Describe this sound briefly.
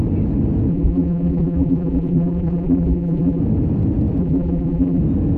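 Airbus A320 passenger-cabin noise: a steady, unchanging low rumble of engines and airflow.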